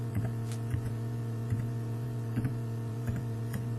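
Computer keyboard keys pressed one at a time, about six keystrokes at uneven spacing, typing out the end of an email address. A steady electrical mains hum runs underneath.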